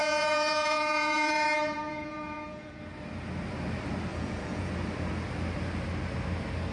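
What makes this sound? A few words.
ship horn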